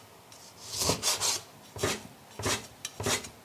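Chinese cleaver cutting raw pork fat into small pieces on a cutting board. The blade draws through the fat and meets the board in about six separate strokes, roughly one every two-thirds of a second.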